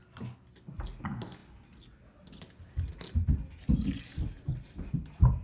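Plastic Lego minifigures and their stands being set down on a wooden table: a string of small clicks and knocks, with duller thumps in the second half, the loudest near the end.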